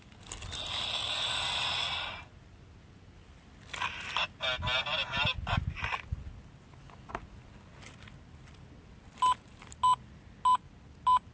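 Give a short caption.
Sound chip of a children's push-button sound book playing its effects through a small speaker.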